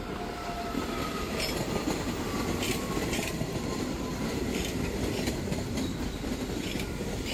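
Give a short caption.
An R68 subway train passes close by: steady rumble of the cars, with wheels clicking over rail joints.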